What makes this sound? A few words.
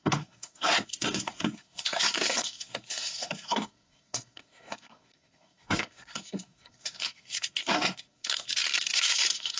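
foil wrapper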